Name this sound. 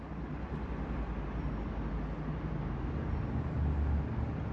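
ambient noise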